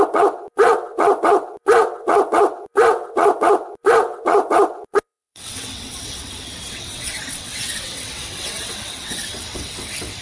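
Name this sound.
dog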